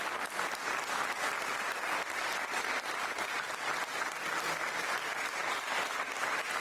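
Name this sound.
applause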